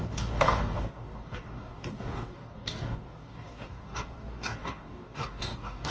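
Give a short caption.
Pork and enoki mushrooms frying in a pan, the fat crackling with many irregular sharp pops, with eating sounds at times.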